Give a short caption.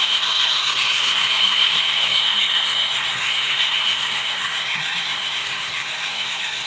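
HO scale model well cars with metal wheels rolling past on track, their wheels clattering and rattling steadily on the rails.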